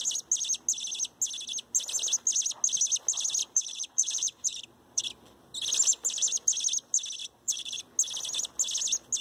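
Nestling bird's shrill begging calls, short high chirps repeated about three times a second, with a brief pause midway before they resume. The chick gapes wide as it calls, asking to be fed.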